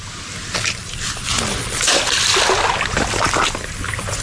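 Shallow water sloshing and splashing as someone moves through it and handles a bag in it, irregular, with a sharper splash about two seconds in.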